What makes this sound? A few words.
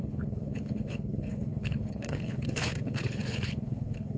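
engine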